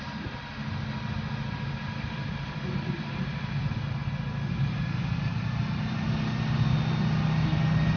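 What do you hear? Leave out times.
2004.5 Chevrolet Duramax LLY 6.6-litre V8 turbodiesel, with intake and turbo-back exhaust, pulling under load on a chassis dyno. Its engine note climbs slowly in pitch and grows steadily louder.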